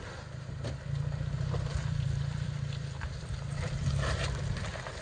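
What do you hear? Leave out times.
Off-road vehicle engine running at low speed.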